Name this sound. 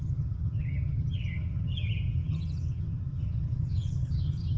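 bird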